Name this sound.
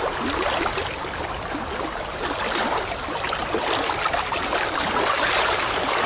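lake waves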